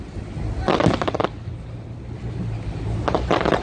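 Aerial fireworks bursting overhead: a quick cluster of sharp bangs about a second in, then a longer run of bangs near the end, over a low steady rumble.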